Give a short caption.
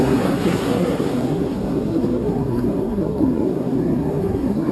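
Wind buffeting the camera's microphone.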